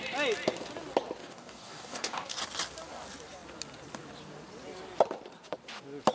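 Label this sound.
tennis ball hits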